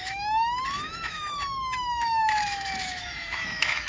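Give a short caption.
A siren wailing in one slow cycle.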